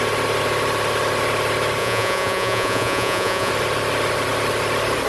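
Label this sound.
motor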